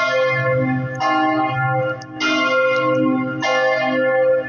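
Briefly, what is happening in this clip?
Church bells swung full circle 'a distesa' in the Italian manner.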